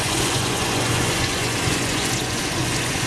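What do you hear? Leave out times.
Potato chips deep-frying in hot oil in an aluminium pot on a gas burner.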